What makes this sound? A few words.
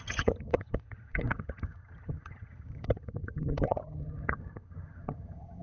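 underwater water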